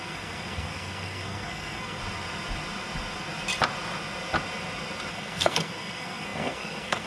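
A steady machine hum with a scattered run of sharp knocks and clatters in the second half, as produce and juicer parts are handled.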